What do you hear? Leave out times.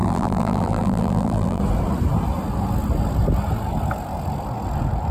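Road traffic on a town street: cars going by.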